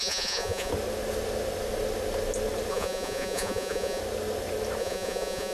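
Plastic screw cap of a small water bottle twisted open: a quick run of sharp clicks in the first half-second as the tamper ring snaps. A few faint taps follow over a steady low hum.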